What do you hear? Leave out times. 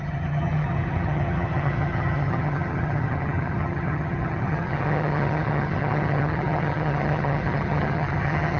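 Bobcat 873 skid-steer loader's diesel engine running at a low steady speed.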